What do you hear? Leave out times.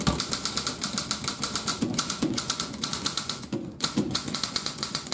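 1929 Continental Standard manual typewriter being typed on.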